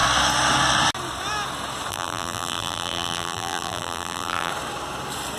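A farm tractor's engine runs steadily as it hauls a trailer loaded with cut sugarcane, then cuts off abruptly about a second in. After that there is a quieter steady outdoor hiss with a few faint, brief high chirps.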